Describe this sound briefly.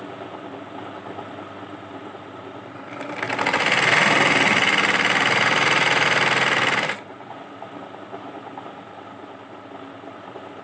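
Black domestic straight-stitch sewing machine stitching in two runs.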